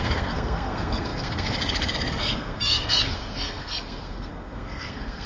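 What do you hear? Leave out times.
A flock of parrots squawking, many birds calling over one another in clusters with thinner stretches between, over a steady low background rumble.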